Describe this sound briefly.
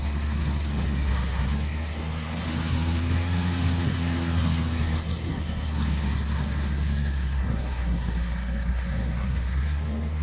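Ursus 1224 tractor's diesel engine running hard under heavy load.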